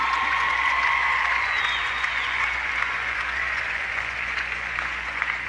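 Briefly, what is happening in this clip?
Large arena crowd of graduates and guests applauding.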